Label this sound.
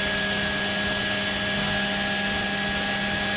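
CNC spindle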